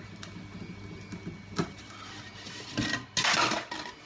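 Two 3D printers humming steadily in the background, with a small click a little under two seconds in. About three and a half seconds in comes a loud, brief clatter and scuffing as the cut Styrodur foam pieces are taken off the hot-wire cutter's table.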